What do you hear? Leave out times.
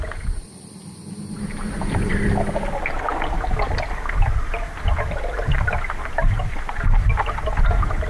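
Muffled rumbling and crackling of moving water heard through a camera held underwater beside a kayak.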